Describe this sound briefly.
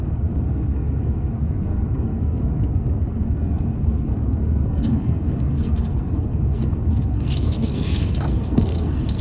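Steady low road and engine noise of a car driving at highway speed, heard from inside the cabin.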